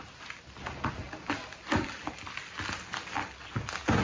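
A parcel's packaging being handled and opened: irregular clicks, taps and rustles, with a few sharper knocks.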